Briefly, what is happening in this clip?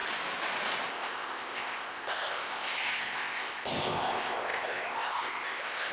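Ice hockey play.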